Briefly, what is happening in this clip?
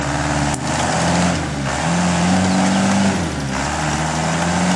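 Isuzu Trooper's engine revving up and down repeatedly under load off-road.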